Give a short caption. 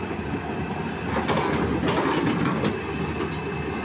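Hyundai crawler excavator running under load as its bucket scrapes and breaks up old concrete.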